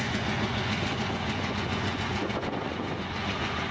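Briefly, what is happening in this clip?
GE C36-7i diesel locomotive's V16 engine running under load as it pulls a freight train away.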